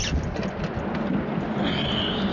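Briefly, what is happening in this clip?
Spinning reel being cranked and line worked from a kayak, with several short bursts of rasping and a low steady whir while the handle turns, over steady wind and water noise.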